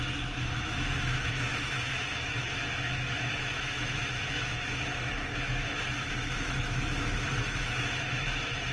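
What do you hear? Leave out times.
BMW touring motorcycle riding at a steady highway speed: constant engine hum under loud, even wind rush, with no change in pace.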